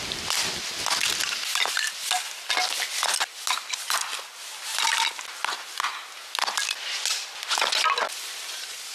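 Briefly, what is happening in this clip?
Small axe splitting firewood on a wooden chopping block: a run of sharp, irregular knocks of the blade biting into the wood, with cracking and splintering as pieces split off.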